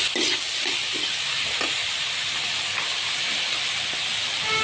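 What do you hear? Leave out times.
Red lentils (masoor dal) frying in oil in a metal kadai, sizzling steadily, with a metal spatula scraping and stirring against the pan.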